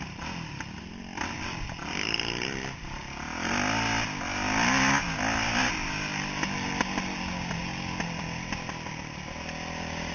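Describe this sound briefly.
Yamaha YZ426F's single-cylinder four-stroke engine under way on a dirt trail, its pitch rising and falling with the throttle.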